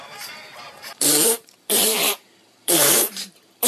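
Four loud, short sneezes, each about half a second long and about a second apart, starting about a second in.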